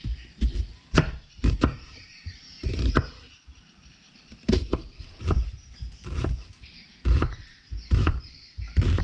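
A kitchen knife cutting an onion on a round wooden chopping board: the blade knocks against the board about a dozen times, unevenly spaced, as the onion is halved and diced.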